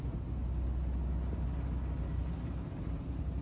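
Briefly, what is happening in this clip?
Twin diesel engines of a Viking 64 sportfishing yacht running at cruise speed, a deep steady drone, with the rush of the churning wake behind the stern.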